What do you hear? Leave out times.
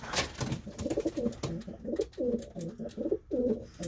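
Racing pigeon cooing in a small loft.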